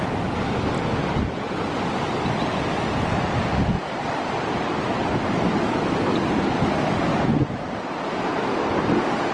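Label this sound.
rapids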